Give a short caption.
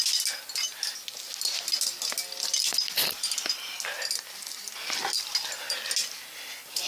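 Climbing gear on a harness clinking and jangling, carabiners and quickdraws knocking together as the climber moves up the rock, in many short irregular clicks and scrapes.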